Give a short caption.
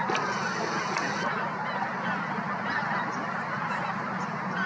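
A large flock of waterbirds calling all together in a continuous clamour over the wetland.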